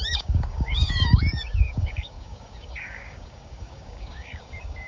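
Northern lapwings (peewits) calling: a series of swooping calls that rise and fall in pitch, the strongest in the first two seconds and fainter ones after.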